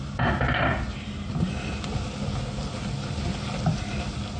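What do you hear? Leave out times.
Butter, garlic and flour sizzling in a saucepan as a silicone whisk stirs them into a roux, the first stage of a béchamel sauce.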